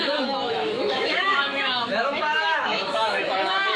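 Several people talking at once, their voices overlapping into chatter.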